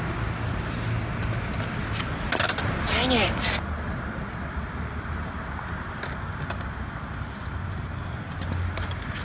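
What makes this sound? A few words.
scooter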